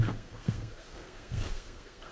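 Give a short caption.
Low, indistinct talking in a small room, mixed with footsteps and bumps from walking and handling the camera.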